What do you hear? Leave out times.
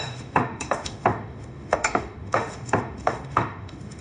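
A metal fork mashing avocado in a bowl.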